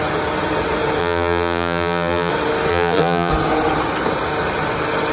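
DeWalt DCE512B 20V brushless battery fan running on its highest setting: a steady whir of moving air with a faint steady hum under it. A single short click about two-thirds of the way through.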